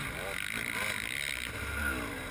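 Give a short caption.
Yamaha YZ250 two-stroke motocross engine revving hard and dropping off again and again as the bike is raced round the dirt track, its pitch sweeping up and down with each throttle blip and gear change, heard close up from a helmet-mounted camera.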